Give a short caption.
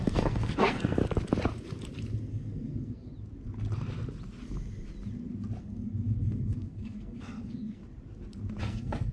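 Steps crunching in fresh snow, irregular.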